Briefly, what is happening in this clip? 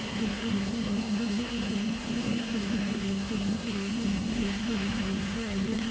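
DJI F450 quadcopter's brushless motors and propellers humming steadily in flight, heard from on board, with wind noise over the microphone.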